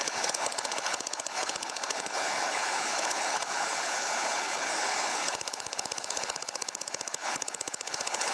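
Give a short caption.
Hand hammer striking red-hot 1/4-by-1-inch steel bar stock on an upright steel I-beam anvil in a rapid, steady run of blows, hot-forging a bolt-jaw tong blank.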